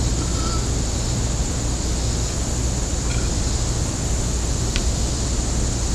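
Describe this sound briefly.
Steady high-pitched insect chorus, crickets or similar summer insects, over a low steady hum.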